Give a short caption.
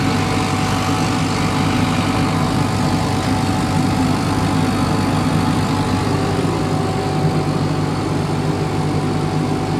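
Steady machine hum with a constant mid-pitched whine over it, from a laser cutting machine and its equipment running in the workshop.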